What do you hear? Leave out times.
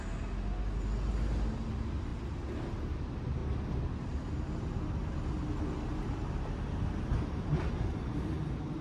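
Hong Kong double-decker tram running along its street track, heard from the upper deck with open windows: a steady rumble of the car on its rails mixed with street traffic.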